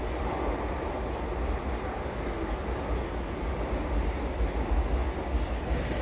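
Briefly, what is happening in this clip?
Metro train running, heard from inside the passenger car: a steady rumble of wheels on track.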